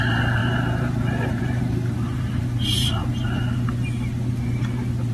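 A marker pen colouring a small paper card, with faint scratchy strokes, one more distinct about three seconds in, over a steady low hum.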